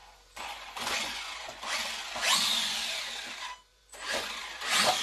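Electric motor and drivetrain of an RC monster truck revved under throttle in two bursts, a whine rising in pitch; the first burst lasts about three seconds and the second starts about four seconds in.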